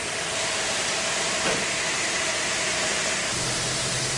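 Steady hiss-like din of stone-factory machinery running. About three and a half seconds in the noise changes abruptly and a low steady hum joins it.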